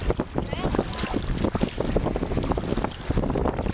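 Wind buffeting the microphone over calm shallow sea water, with faint voices about a second in.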